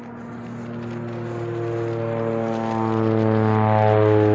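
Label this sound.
vehicle engine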